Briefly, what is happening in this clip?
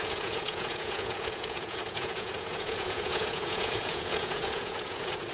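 Steady rain pattering down, a dense even hiss of drops heard from inside a wooden booth.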